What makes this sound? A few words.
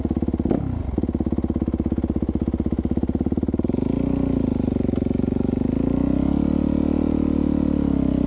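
dirt bike engine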